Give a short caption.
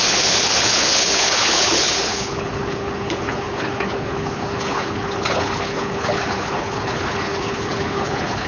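Big Brute industrial vacuum cleaner running, a steady motor hum under a loud rush of air.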